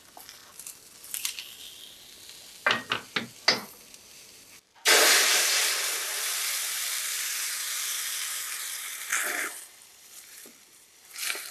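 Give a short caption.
Beaten egg sizzling as it is poured into a hot oiled rectangular tamagoyaki pan for a rolled omelette.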